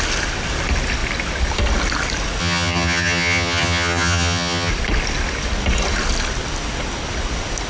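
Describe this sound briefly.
Kayak paddle strokes: the double-bladed paddle dipping and splashing into the water on alternate sides, with drips and small knocks, over a steady low rumble.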